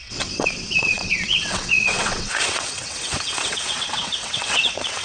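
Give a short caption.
Footsteps and scuffs of hikers climbing over granite boulders and dry ground, scattered short knocks. Small birds chirp throughout in short repeated high notes.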